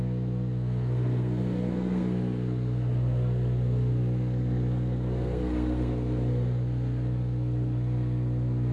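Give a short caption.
The twin de Havilland Gipsy Major four-cylinder engines of a DH84 Dragon biplane droning steadily in cruise, heard inside the cabin.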